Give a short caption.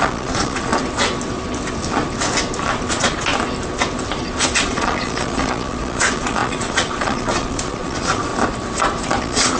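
Close-miked eating of boiled corn on the cob.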